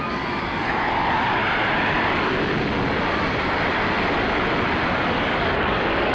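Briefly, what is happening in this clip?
Low-flying fighter jet passing.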